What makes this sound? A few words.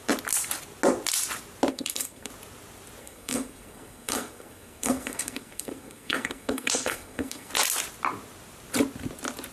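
slime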